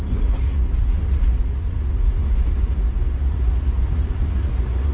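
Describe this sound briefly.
Double-decker bus's diesel engine and running noise from the upper deck.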